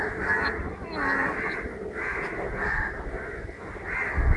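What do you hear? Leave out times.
Crows cawing again and again, short calls following one another through the whole stretch, with a couple of dull low thumps.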